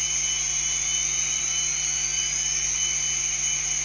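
A faint, steady hiss with no other sound: the broadcast's background noise.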